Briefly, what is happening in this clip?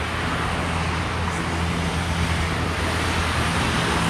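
Steady engine rumble and hiss heard from a distance.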